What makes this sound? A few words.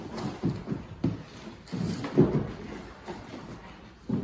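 breathing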